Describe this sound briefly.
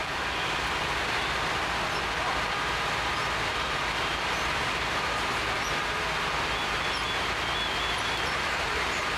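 Fire apparatus at a working fire: the diesel engines and pumps of the fire trucks running steadily, with a steady whine over a constant noisy din.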